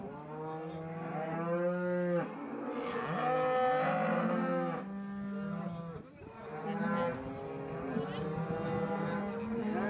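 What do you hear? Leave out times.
A barnful of cattle mooing almost without pause, many calls overlapping one another.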